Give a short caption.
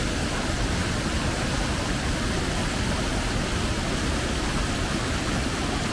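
Waterfall rushing, running high and strong: a steady roar of falling water.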